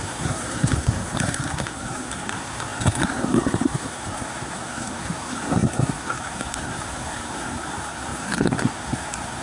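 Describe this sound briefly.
Water heard through a camera recording underwater: a steady hiss broken by irregular knocks and clicks.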